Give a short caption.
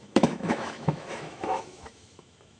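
A cardboard motherboard box being opened by hand.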